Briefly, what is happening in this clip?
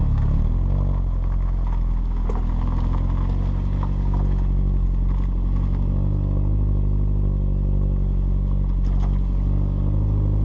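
Exhaust note of an Alfa Romeo Brera S 2.2's four-cylinder petrol engine, heard at the tailpipes through a stainless steel cat-back exhaust with the centre silencer removed and Prodrive back boxes, as the car is driven.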